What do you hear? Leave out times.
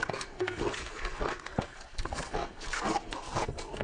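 Crushed ice being chewed close to the microphone: a dense, irregular run of crisp crunches and cracks. A metal spoon scrapes against the glass bowl between mouthfuls.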